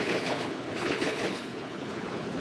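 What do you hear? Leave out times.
Freight train of autorack cars rolling past close by.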